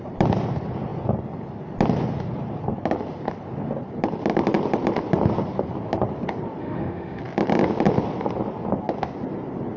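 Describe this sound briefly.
Fireworks display.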